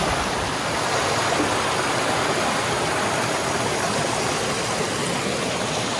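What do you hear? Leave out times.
Mountain stream tumbling over rocks in small cascades, a steady rush of water.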